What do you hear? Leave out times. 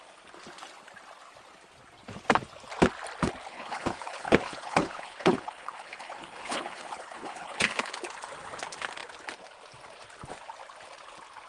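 Scattered sharp clicks and knocks over a faint trickle of water.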